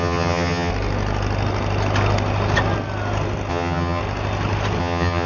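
Tractor engine running steadily with a low drone, heard from the ride being towed behind it, over the rumble of wheels on a rough farm track.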